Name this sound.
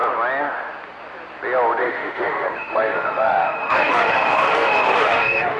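CB radio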